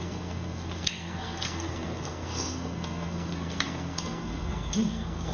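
Eating sounds: slurping of sinigang soup and vegetables from a spoon, with a few sharp clicks of a metal spoon against a ceramic bowl, over a steady low hum.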